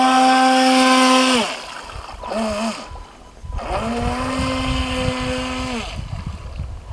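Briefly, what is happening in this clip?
Feilun FT007 RC speedboat's electric motor whining in repeated bursts as the throttle is opened and released, the pitch dipping and rising at each change.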